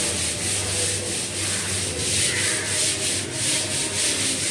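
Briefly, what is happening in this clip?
Paint roller on a long pole being rolled up and down a wall, laying on primer: a continuous sticky, raspy rolling hiss.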